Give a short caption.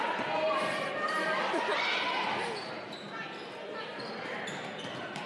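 Basketball game sounds echoing in a large gym: a ball bouncing on the hardwood court and a mix of crowd and player voices.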